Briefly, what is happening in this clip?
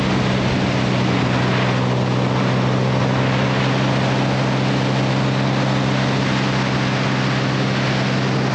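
Motorcycle engine running at a steady cruising speed, with wind rushing over the microphone.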